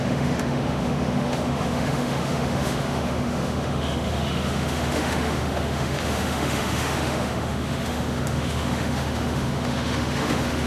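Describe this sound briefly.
A motorboat's engine running at a steady speed as the boat cruises across the lake, with water rushing along the hull.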